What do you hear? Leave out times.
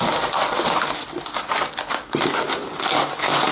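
Brown kraft packing paper crumpling and crinkling as hands unwrap an item from it, with many sharp crackles.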